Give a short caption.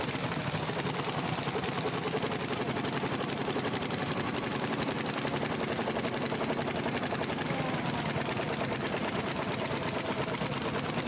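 Landini hot-bulb tractors' single-cylinder two-stroke engines pulling plows under heavy load, a loud, steady run of rapid exhaust beats.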